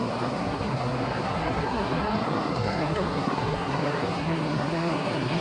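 Steady road traffic noise as cars and a minibus drive through a roundabout, over a low, steady engine hum.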